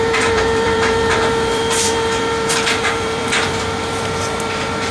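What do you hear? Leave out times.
A few small, scattered plastic clicks as a flat ribbon cable is handled and seated in an IDC connector by hand, over a steady hum.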